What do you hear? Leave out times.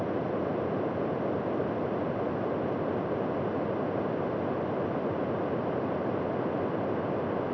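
Air rushing past the Huygens probe during its parachute descent through Titan's atmosphere, picked up by its acoustic sensor.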